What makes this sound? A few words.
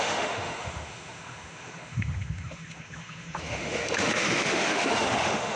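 ocean waves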